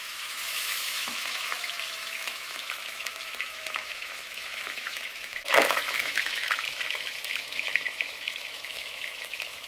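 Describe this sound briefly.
Whole floured fish sizzling and crackling in hot oil in a cast-iron frying pan, starting as the fish goes into the oil.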